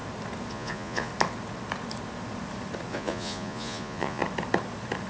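Light plastic clicks and clatter of marker pens being handled and set down among a pile of other markers, scattered at first, then several in quick succession near the end.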